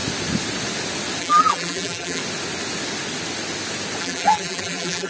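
Steady rushing of a large waterfall pouring into a pool. A few brief high-pitched calls cut through, one about one and a half seconds in and two more near the end.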